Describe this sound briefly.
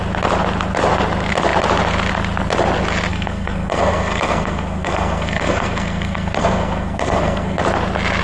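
Aerial fireworks going off.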